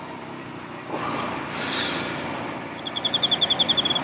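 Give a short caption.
Ford Transit van's engine idling low and steady.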